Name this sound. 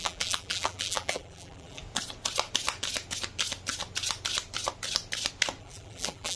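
playing cards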